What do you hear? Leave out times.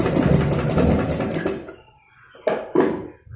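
Mechanical sewing machine stitching a seam in cotton fabric.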